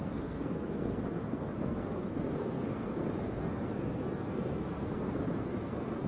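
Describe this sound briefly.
Motorcycle riding at steady road speed: a loud, even rush of wind over the microphone with the engine's drone underneath. A faint high whine comes and goes.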